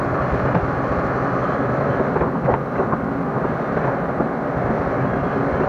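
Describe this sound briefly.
Hyundai 180 hydraulic excavator's diesel engine running steadily under working load as the machine swings and dumps a bucket of soil.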